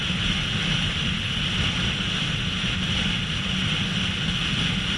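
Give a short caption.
Steady road and wind noise of a car at highway speed: a constant rushing hiss of air and tyres over a low rumble, unchanging throughout.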